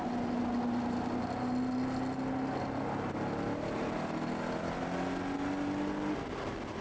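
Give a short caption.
Inside the cabin of a 1979 Porsche 930 Turbo, its air-cooled turbocharged flat-six is driven hard on track.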